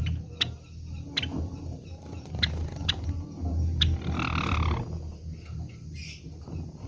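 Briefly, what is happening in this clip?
Java sparrows giving short chirps throughout.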